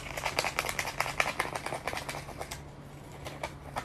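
A small parrot working at paper: a quick, dense run of dry crackling clicks and rustles for about three seconds, easing off, then starting again near the end.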